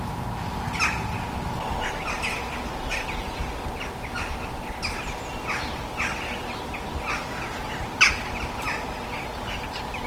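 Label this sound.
crow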